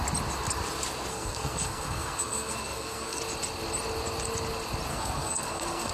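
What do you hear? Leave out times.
Hoofbeats of a Percheron-Paint gelding trotting on a soft dirt arena: faint, dull thuds.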